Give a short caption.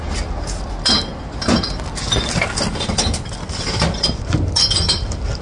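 Empty aluminium drink cans and plastic bottles clinking and clattering against each other and the plastic bins as they are tipped out of bags and sorted by hand, in irregular knocks throughout.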